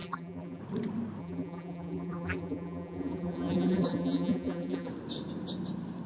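Paddle blade dipping and pulling through lake water. Small drips and ticks come first, then a louder stroke with splashing and swirling from about halfway through.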